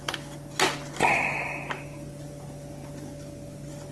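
Small plastic clicks from the fins and slider of a Mercedes W164 dashboard air vent being snapped into their notches: two sharp clicks about a second in, the second trailing off in a short higher-pitched rasp, with a few fainter clicks around them. A steady low hum runs underneath.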